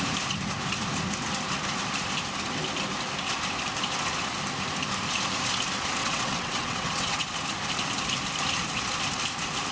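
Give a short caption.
Heavy thunderstorm rain pouring steadily.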